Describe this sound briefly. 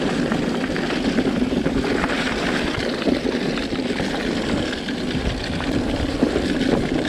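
Riding noise from an electric mountain bike on a forest trail, picked up by a GoPro: steady wind buffeting on the microphone over tyre and trail rumble.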